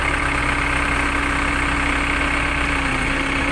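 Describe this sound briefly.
Diesel engine of a Cat 424B backhoe loader running steadily while the machine works, its note shifting abruptly several times.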